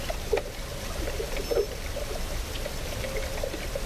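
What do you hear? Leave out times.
Underwater camera audio: steady water noise with a hum and many scattered small clicks and ticks.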